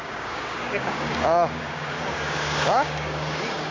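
A motor vehicle driving past on the street: a steady engine hum and tyre noise that grow louder over the first three seconds.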